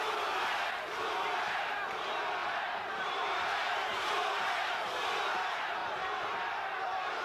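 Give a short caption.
Large boxing crowd chanting Duran's name, with shouting throughout.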